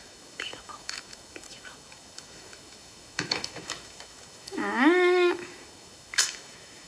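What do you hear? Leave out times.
A small plastic bottle being handled.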